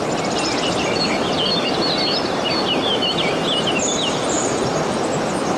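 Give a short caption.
River ambience.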